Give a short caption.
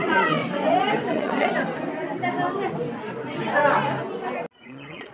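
Many people talking at once, a steady crowd chatter of overlapping voices.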